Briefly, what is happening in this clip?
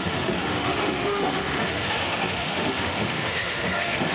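Intercity passenger train coaches rolling past at close range: a steady rumble and clatter of steel wheels on the rails.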